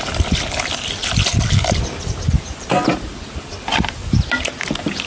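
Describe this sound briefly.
Water pouring from a kettle into a cast-iron pot of stew.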